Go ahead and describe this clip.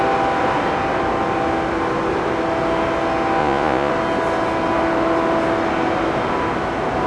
Accordeonist playing inside metro station Móricz Zsigmond, Budapest
Accordeonist Ádám Móser playing inside metro station Móricz Zsigmond, Budapest (HU) while rumbling trams are passing over. Recorded in ms-stereo with the Audiotechnica BP4029 and a Zoom F8 field mixer.
If you need more material from this recording session, send me a message.